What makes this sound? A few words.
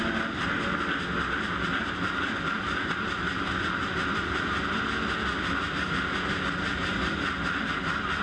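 dirt bike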